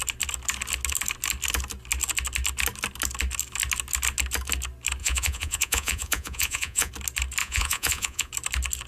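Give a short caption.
Typing on a computer keyboard: rapid runs of key clicks with short breaks, over a steady low hum.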